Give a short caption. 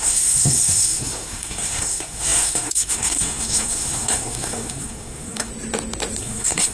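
Hands handling a plastic soft-close toilet seat and lid.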